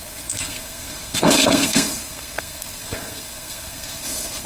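Metal parts of a disassembled Jacobs Super Chuck handled by hand. There are a few small clicks, a short clatter about one and a half seconds in, and scattered light ticks after it.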